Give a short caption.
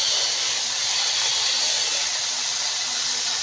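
Pork rib curry sizzling with a steady hiss in an aluminium pot over a gas burner, with a metal spoon clinking against the pot a few times as it is stirred.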